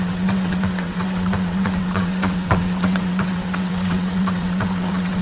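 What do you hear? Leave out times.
Husky's claws clicking irregularly on a moving treadmill belt as it walks, over the steady hum of the treadmill motor.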